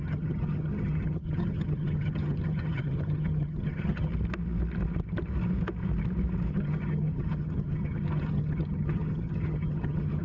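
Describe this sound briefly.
Mountain bike riding over a wet gravel and rock trail, heard from a camera mounted on the bike: a steady low rumble of tyres on the trail and wind on the microphone, with occasional sharp knocks and rattles from the bike.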